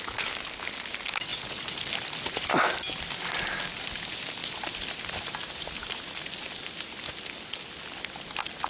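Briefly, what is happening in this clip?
Ice axes and crampons striking snow and ice as a climber moves up a mixed gully: scattered sharp knocks over a steady hiss.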